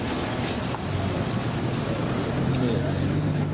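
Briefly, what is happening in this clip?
Street ambience: many people talking over one another amid road traffic.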